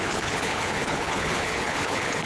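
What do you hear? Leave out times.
Steady hiss of background noise in an underground metro station concourse, broken by scattered short sharp ticks at irregular intervals.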